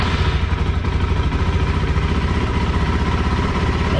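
KTM 390 Adventure's single-cylinder engine, just fired up on the electric starter, running at a steady idle with an even pulse.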